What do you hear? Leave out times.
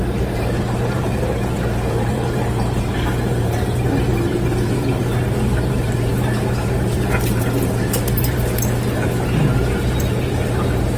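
Aquarium filter running: a steady trickle of moving water over a constant low hum from the pump.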